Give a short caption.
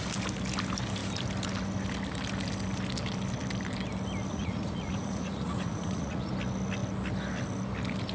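Domestic ducks quacking.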